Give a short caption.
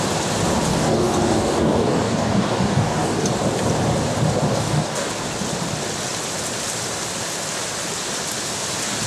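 A long rumble of thunder over steady rain.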